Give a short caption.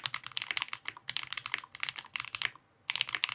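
Fast, continuous typing on an Angel65 mechanical keyboard with lubed and filmed DK Blueberry Swirls switches on a polypropylene plate and GMK Striker keycaps. The keystrokes come as a dense stream of sharp clacks, broken by a few brief pauses.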